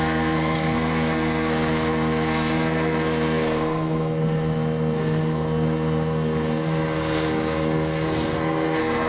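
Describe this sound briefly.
Outboard motor on an inflatable boat running steadily at speed, its pitch stepping slightly a couple of times, with water splashing against the hull.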